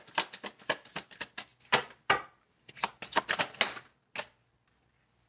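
A tarot deck being shuffled by hand: a quick run of crisp card flicks and slaps that stops about four and a half seconds in.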